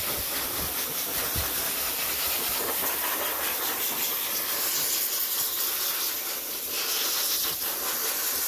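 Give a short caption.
High-velocity pet dryer blowing a steady, loud rush of air through its hose nozzle into a dog's coat.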